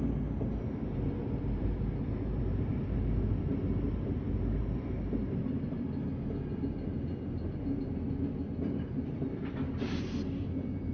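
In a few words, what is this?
freight train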